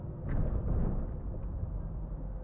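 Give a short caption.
Scania R450 truck heard from inside its cab while driving through town: a steady low engine and road rumble.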